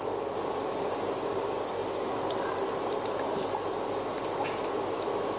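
Steady hiss of a saucepan of agar-agar mixture heating on an induction cooktop, with a few faint clicks as a silicone spatula stirs it.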